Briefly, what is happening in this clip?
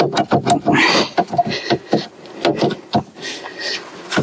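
Metal clicking, knocking and rattling as a seized, dirty front brake caliper is worked loose and wiggled off its disc by hand.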